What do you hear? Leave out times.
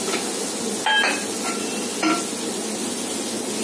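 Marinated paneer tikka skewers sizzling on a hot flat griddle pan (tawa). The sizzle starts suddenly as they go down and swells now and then.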